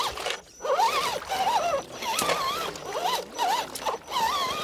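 Electric motor and drivetrain of a 1/10-scale RC crawler truck whining in short bursts, the pitch rising and falling as the throttle is worked while it climbs through mud and water.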